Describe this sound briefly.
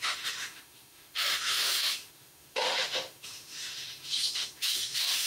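Hard taco shells being handled and set on a metal baking sheet: a series of short, crisp rustling scrapes, about six in the stretch.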